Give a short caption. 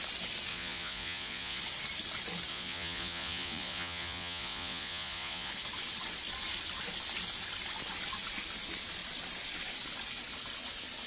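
Water falling from an Aquascape pond spillway into a garden pond, pouring steadily without a break.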